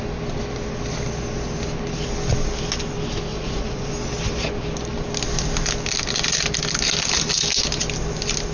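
Trading-card pack wrapper being torn open and crinkled by hand. From about halfway in there is a dense run of sharp crackles.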